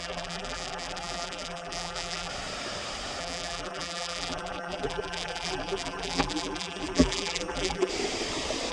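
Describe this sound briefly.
Steady rush of falling water from a waterfall, growing gradually louder.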